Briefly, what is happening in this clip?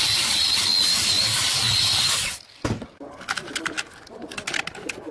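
Angle grinder fitted with a sanding disc, running steadily with a high whine as it sands a wooden clock face.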